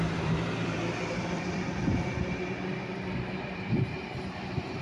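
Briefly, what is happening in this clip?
Trucks driving past close by.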